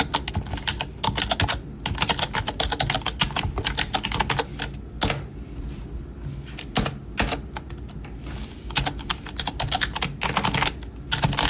Several Typing Sounds.
Recorded with iPhone SE 2nd Gen